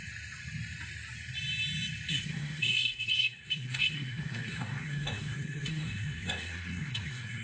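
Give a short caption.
Chicken pieces frying on a large iron tawa griddle.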